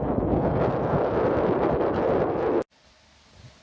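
Wind buffeting the camera microphone on an open, high observation deck: a loud, rough rumble. It cuts off abruptly just under three seconds in, leaving quiet indoor room tone.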